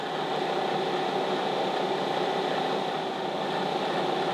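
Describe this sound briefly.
A few metal clicks as a block is set in the vise.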